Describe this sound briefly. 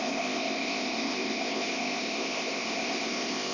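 A few clicks of the Heatline boiler's control knob being turned.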